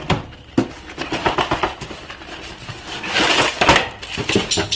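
Cardboard box being handled and its lid opened: a run of light knocks and taps, then a short burst of rustling and scraping about three seconds in, followed by a few more taps.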